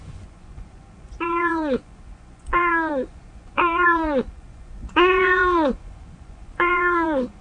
My cat has an interesting meow and likes to have conversations. My half of the chat is cut.
Recorded with a Sennheiser ME-80 going straight into a Zoom H5. Noise reduction and gain added in Audition.